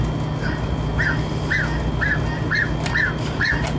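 Goose giving short, high peeping calls about twice a second, growing louder from about a second in.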